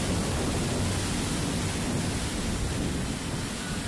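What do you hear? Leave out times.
Steady rushing and splashing of a suburban electric train wading slowly through floodwater over submerged tracks, water churning along the side of the coach.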